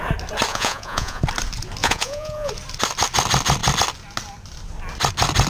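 Airsoft electric rifles firing full-auto bursts of sharp cracks, about eleven shots a second. There are a few single shots first, a short burst about two and a half seconds in, and a longer burst near the end.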